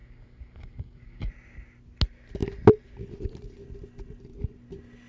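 Handling noise on a corded handheld microphone: knocks, rubs and dull thuds as it is held and shifted, with two sharp clicks about two and a half seconds in, the loudest sounds. A steady low electrical hum runs underneath, and a faint hiss comes in near the end.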